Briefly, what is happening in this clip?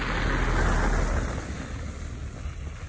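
A vehicle driving past.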